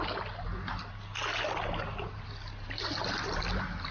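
Handling noises in a canoe: a fishing net and gear rustled and shifted in the bottom of the boat, in three short noisy bursts about a second and a half apart.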